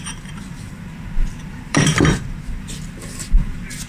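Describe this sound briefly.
A metal spoon clinking against a small glass bowl while sugar is spooned out, with a few short knocks of dishes.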